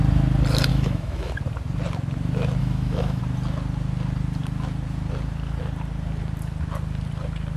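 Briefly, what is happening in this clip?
Close-up chewing and crunching of crisp food, heard as many small clicks.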